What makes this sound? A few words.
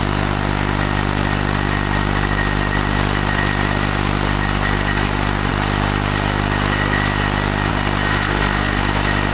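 hum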